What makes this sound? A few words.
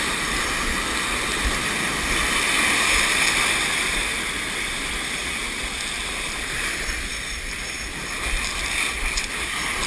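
ocean surf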